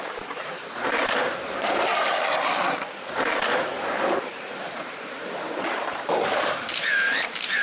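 Skateboard wheels rolling and scraping over the concrete of an empty swimming pool in several loud passes. Near the end come three short squeaking tones in quick succession.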